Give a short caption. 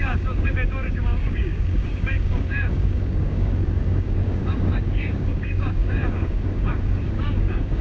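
Motorcycle engine running at a steady cruise with wind rushing past, a continuous low drone.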